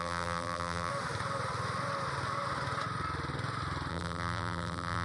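Small engine of a KAMCO reaper running steadily, its tone shifting slightly about three seconds in.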